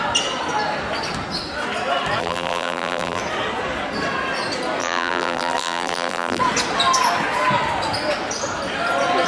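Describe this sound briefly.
Basketball dribbling on a hardwood gym floor during live play, amid crowd chatter and shouts echoing in a large gym.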